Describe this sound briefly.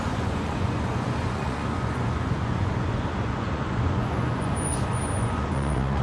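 Steady city road traffic: cars passing.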